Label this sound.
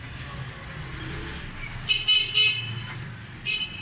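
traffic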